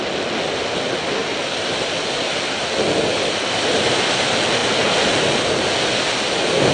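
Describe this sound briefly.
Skis running down a groomed run.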